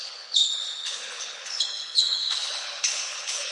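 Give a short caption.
Table tennis rally.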